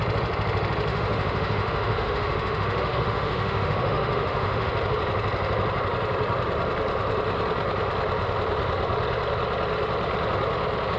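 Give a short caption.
Predator 420cc 13 hp single-cylinder four-stroke engine of a longtail mud motor, running steadily at an even speed.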